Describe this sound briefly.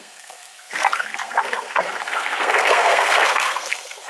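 Paddle strokes from a Swift packboat in calm water.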